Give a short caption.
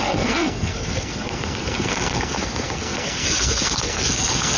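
A nylon tent door being unzipped and pushed open, with rustling fabric and scattered light clicks.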